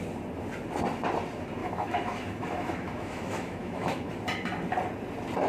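A foldable mountain-bike tyre being worked onto its rim by hand: faint rubbing and scattered clicks of the rubber bead against the rim, with a sharper click near the end.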